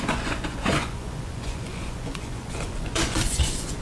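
Cardboard CD sleeve being handled and folded open: faint rustling and sliding of card. There is a brief rustle about a second in and a louder pair of rustles a little after three seconds.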